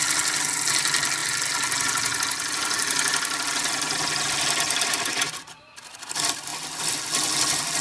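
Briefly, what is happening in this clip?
Bowl gouge cutting the outside of a spinning cherry bowl on a wood lathe: a steady, loud shearing hiss of wood being cut as ribbon shavings come off the tool.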